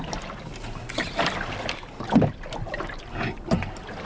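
Small boat on open water: a low steady motor hum with irregular surges of water slapping and splashing against the hull.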